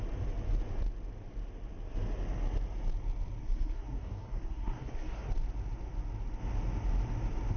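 Car driving slowly on snow-covered streets, heard from inside the cabin as a steady low rumble of engine and tyres.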